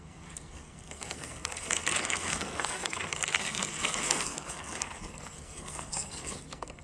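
A cat crunching dry kibble: a dense run of crisp, crackling bites that builds about a second in and fades near the end.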